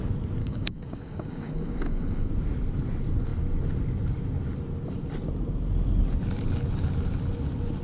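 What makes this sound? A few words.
wind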